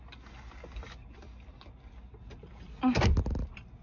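Low steady outdoor hum coming in through open car windows. About three seconds in, a brief loud rustle and thump as something is handled close to the microphone.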